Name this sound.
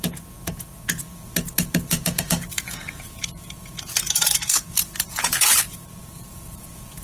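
ink pad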